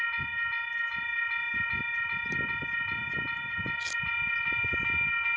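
Approaching freight train heard from a distance: a low, uneven rumble that thickens from about two seconds in. A steady high-pitched tone holds over it throughout.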